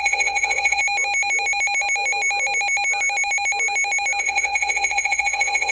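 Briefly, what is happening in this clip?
NOAA weather radio alarm sounding for a tornado warning: a loud, steady, rapidly pulsing high tone.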